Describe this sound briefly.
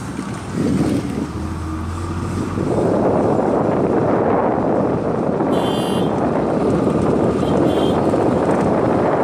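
Road and wind noise inside a moving vehicle.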